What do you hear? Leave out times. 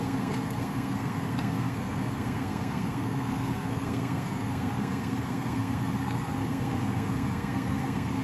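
Chopped onions and garlic frying gently in oil in a pan on a gas stove, under a steady low hum.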